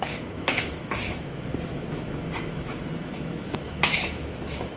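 Steel spoon scraping and clinking against a stainless steel plate while stirring dry gram flour, rice flour and spices, then a hand rubbing the flour around the plate. A few light clinks, the loudest about four seconds in.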